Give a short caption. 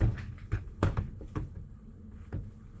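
Irregular knocks and clunks of a sliding window being handled and set into its timber frame, over a steady low hum.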